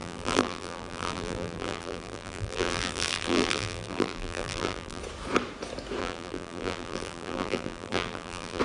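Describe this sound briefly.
Close-up crunching as frosty pink ice chunks are bitten and chewed. A dense run of small crackles continues throughout.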